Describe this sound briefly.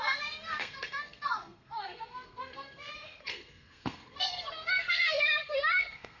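Children shouting and calling out to each other at play, in repeated bursts of high-pitched voices.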